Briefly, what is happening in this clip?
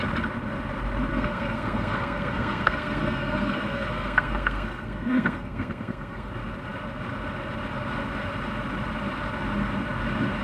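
Airflow rushing over a hang glider in flight, heard as steady wind noise on a camera mounted on the wing, with a few short sharp clicks or rattles.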